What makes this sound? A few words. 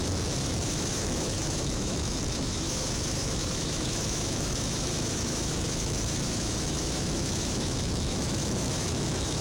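go-kart engine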